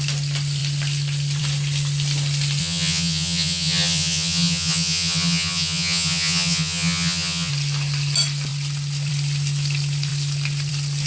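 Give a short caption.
Potato and onion slices frying in a ridged grill pan: a steady sizzle full of small crackles and pops.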